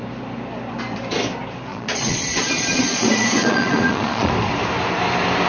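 MRT300 diesel railcar standing at a station with its engine running, as its passenger door opens about two seconds in with a sudden hiss of air lasting a second or so; after that the engine and outside noise come in louder through the open doorway.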